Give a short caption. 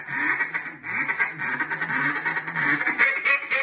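Duck call blown in long strings of rapid quacks. Each string starts loud and tapers off, with short breaths between sequences.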